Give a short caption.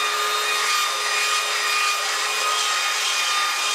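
Skil handheld belt sander with a 50-grit belt running steadily over a wooden board, sanding off dried ink: a steady motor whine over the rasp of the belt on the wood.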